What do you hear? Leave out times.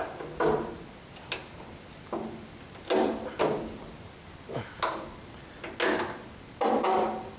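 A piece of wood knocking against the inside of the steel cab louvers of a 1950 Chevy 3100 truck, bumping the pushed-in louvers back out.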